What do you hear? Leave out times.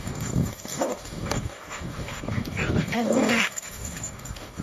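Dog giving several short calls during play.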